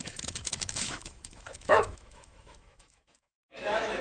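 A dog panting quickly, then one short, louder burst about two seconds in, fading out soon after.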